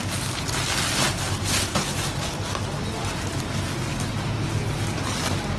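Bubble wrap and plastic packaging rustling and crinkling as hands move them about in a cardboard box, with a steady low hum underneath.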